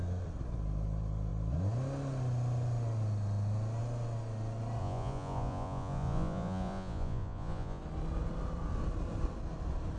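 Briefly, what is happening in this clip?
Honda CBR650R's inline-four engine heard from the rider's seat, with wind noise over the microphone.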